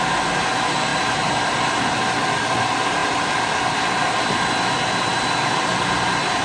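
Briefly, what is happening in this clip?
Studer S20 CNC cylindrical grinder running, its grinding-wheel spindle and drives giving a steady hum with several steady whining tones.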